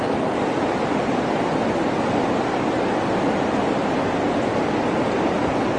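Rain falling steadily, a constant even hiss.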